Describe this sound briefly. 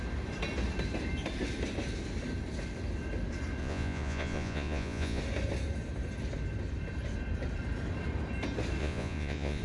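Freight train of covered hopper cars rolling past close by: a steady loud rumble with wheel clatter over the rail joints and a few sharper clanks.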